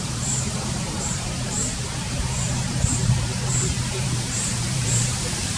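Outdoor background of a steady low hum and rumble, with a faint, high, thin chirp repeating a little more than once a second; two soft low thumps come about three seconds in.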